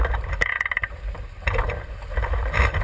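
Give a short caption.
Water rushing and spraying past the hull of a Javelin sailing dinghy moving fast, with wind buffeting the microphone.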